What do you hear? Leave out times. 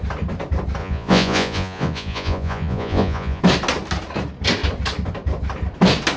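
MHP VPLUG frame assembly machine underpinning stretcher-bar frames with V-nails.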